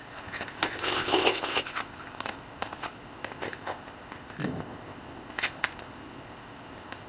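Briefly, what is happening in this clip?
A thin clear plastic clamshell lid being pried off a black plastic sweets tray and the tray handled.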